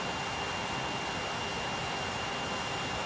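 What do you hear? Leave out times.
Henry canister vacuum cleaner running steadily with nothing in its hose inlet: a constant rush of air from its motor with a steady high whine over it.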